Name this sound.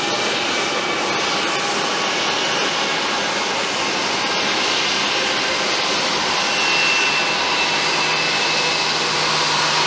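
jet engine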